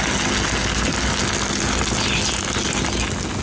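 Beaten egg mixture with chopped spring onion and tomato sizzling and crackling in a hot nonstick frying pan cooked without oil, as it is poured in and spreads; the sizzle eases a little about three seconds in.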